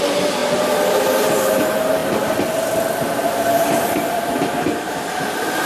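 Electric train pulling out of a station platform: its traction motors whine with a pitch that slowly rises as it gathers speed. Wheels click over rail joints beneath the whine.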